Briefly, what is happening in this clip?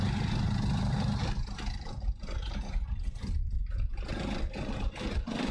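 Wind buffeting the microphone.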